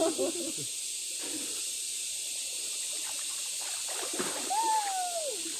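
Water in a spring-fed rock pool, running and splashing with a steady high hiss as a bather swims through it. Brief voices come in the first second, and one drawn-out falling vocal exclamation comes near the end.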